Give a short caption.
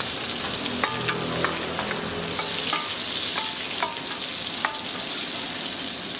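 Shrimp sizzling in hot oil on a wide, flat metal pan, a steady hiss, while two metal spatulas scrape and clink against the pan in frequent short clicks.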